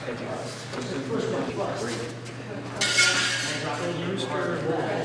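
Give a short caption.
Indistinct voices of people talking in a practice hall.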